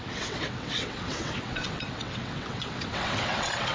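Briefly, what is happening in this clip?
A person eating: meat pulled apart by hand and chewed, with scattered short clicks from chopsticks, over a steady background hiss.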